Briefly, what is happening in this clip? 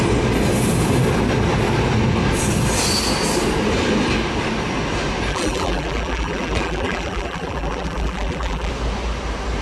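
ER2K electric-train cars rolling away along the track, the wheel noise fading steadily as the train recedes.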